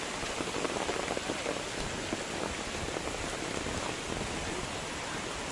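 Heavy rain falling steadily: a dense, even hiss of drops.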